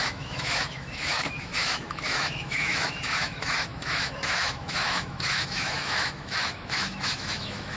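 Hands rubbing and sweeping loose sand across a concrete floor, a gritty scrape repeated in quick strokes about two or three times a second.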